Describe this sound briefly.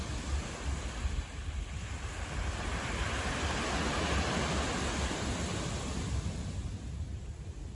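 City street traffic noise.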